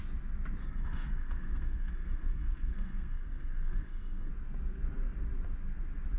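Scattered soft rustles and scratches of handling over a steady low hum.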